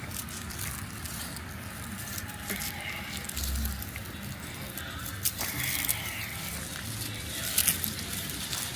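Outdoor background: a steady low rumble, with one brief low thump about three and a half seconds in and faint scattered clicks.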